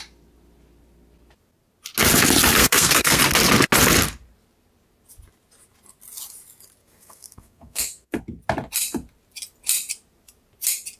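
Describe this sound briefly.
Handling sounds of small workshop work on carbon-fiber door sills and their adhesive tape.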